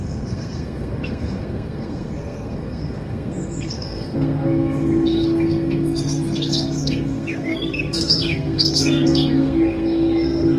Soundscapes > Urban
BELLLrg Sunday Bells June GILLE GRAZ ReynoldsType4 Binaural 48-24
city, binaural, spatial, Ambisonics, bell, church